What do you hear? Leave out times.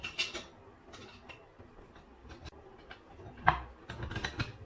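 Scattered light clicks and taps of small plastic parts and metal tools being handled while the propeller on an electric ducted fan is changed.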